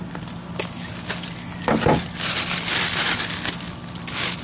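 Clear plastic shrink-wrap being peeled off a cardboard box, crinkling and crackling, with a couple of sharp crackles about two seconds in and a longer rustle after.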